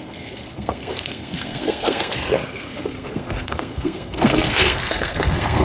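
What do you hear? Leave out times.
Water splashing as a hooked bass thrashes at the surface beside the boat and is scooped into a landing net.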